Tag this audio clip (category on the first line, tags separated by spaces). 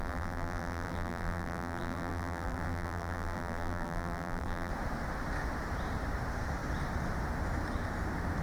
Soundscapes > Nature
raspberry-pi Dendrophone natural-soundscape nature artistic-intervention phenological-recording sound-installation alice-holt-forest data-to-sound weather-data soundscape modified-soundscape field-recording